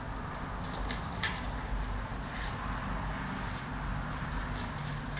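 Light metallic clicks and clinks of hand tools and small engine parts being handled at a motorcycle engine's cam gear, with one sharper click about a second in, over a steady low hum.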